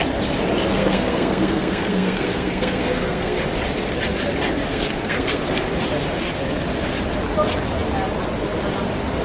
Santiago, Santiago Metropolitan Region, Chile - Sweaty Feet During Rush Hour
In the Santa Ana Metro Station in Santiago, people walk fast to get their trains. It is summertime so many people wear flip flops and some of them sounds sweaty...